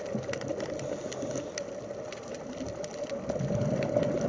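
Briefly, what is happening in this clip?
Underwater sound of a scuba diver breathing.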